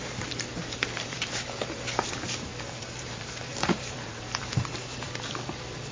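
Border collie puppies playing and scuffling, their feet making light, scattered taps and patters, over a faint steady hum.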